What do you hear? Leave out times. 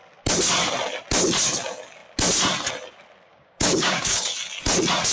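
Rapid rifle fire at feral hogs from two shooters side by side, one rifle suppressed and one unsuppressed.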